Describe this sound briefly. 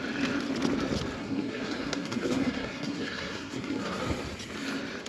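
Mountain bike rolling along a dirt singletrack trail: tyre noise on dirt and leaves with frequent knocks and rattles from the bike over bumps, over a steady low buzz.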